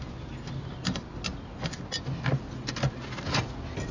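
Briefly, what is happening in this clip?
Glass chandelier panels clinking and tapping against a thin metal wire frame as they are fitted into it.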